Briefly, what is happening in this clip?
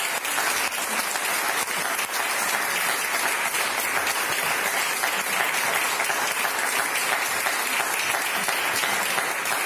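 Audience applauding: a sustained, dense clapping that keeps an even level throughout.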